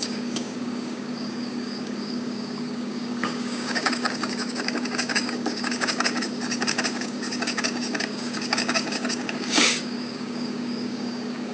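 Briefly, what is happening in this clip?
Scratch-off lottery ticket being scratched in three spells of quick, rapid strokes, faint over a steady low hum.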